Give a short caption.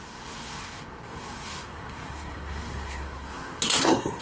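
A kitchen knife knocks on a wooden cutting board with a few clicks.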